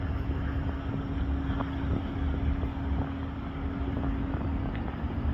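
Ford F-550's 6.7-litre Power Stroke V8 diesel idling steadily: a constant hum over a low rumble.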